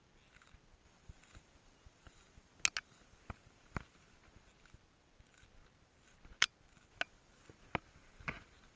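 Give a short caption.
Handling noise from fly-fishing tackle: irregular sharp clicks and taps, about ten in all.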